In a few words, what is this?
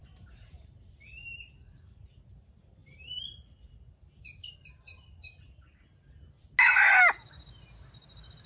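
rooster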